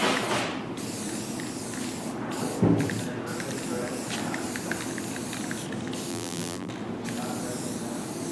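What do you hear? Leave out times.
Aerosol spray-paint can spraying blue paint onto plywood: a steady hiss that breaks off briefly several times as the nozzle is released and pressed again.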